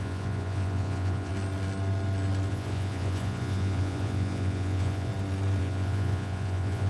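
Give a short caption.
Stock 5 hp two-stroke outboard motor running flat out at full throttle, holding one steady pitch as it pushes a heavy boat at top speed.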